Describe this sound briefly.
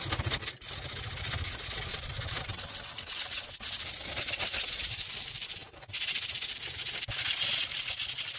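Rust being sanded off a steel handsaw blade by hand with 100-grit aluminium oxide sandpaper.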